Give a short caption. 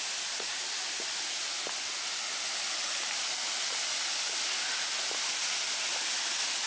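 Waterfall rushing: a steady, even noise of falling water that grows gradually louder.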